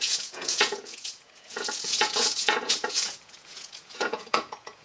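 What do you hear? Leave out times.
Hands clattering and clinking small metal parts and the brass telescope clock housing on a lathe's wooden board.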